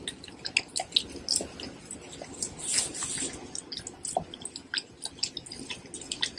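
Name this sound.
dog licking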